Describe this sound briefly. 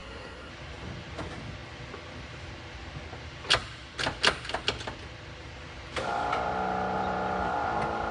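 Austin Mini Cooper S race car: a door shuts with a thud and switches click.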